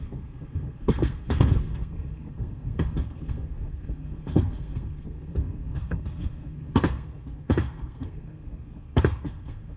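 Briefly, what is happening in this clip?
Mountain coaster cart riding up the uphill section of its steel tube track.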